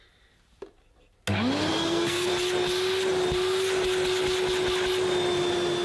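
1984 Hoover Portapower S1126 compact vacuum cleaner switched on about one and a half seconds in: its 800-watt motor spins up within a fraction of a second to a steady whine and runs at full speed with the hose open.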